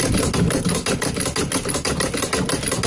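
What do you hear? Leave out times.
Singer 29-4 treadle patcher sewing through a leather work boot. Its needle and walking foot clack in a quick, even run of stitches as a seam at the ankle is restitched.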